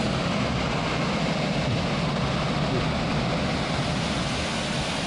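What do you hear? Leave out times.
Steady rush of water from a small waterfall spilling into a stream.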